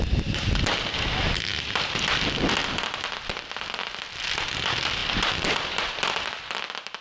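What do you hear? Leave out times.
Fireworks display: a dense run of bangs from bursting shells and rapid crackling.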